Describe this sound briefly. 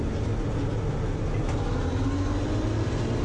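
Bizon combine harvester's diesel engine running steadily, heard from inside the cab with the header and reel driven.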